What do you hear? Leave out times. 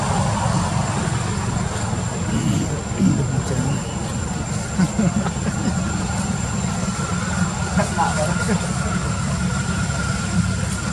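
Outdoor background noise: a steady low rumble with faint, scattered voices in the distance.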